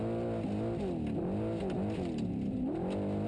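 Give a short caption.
A Formula Offroad buggy's engine heard from inside the cockpit, running steadily at low revs with a couple of light blips.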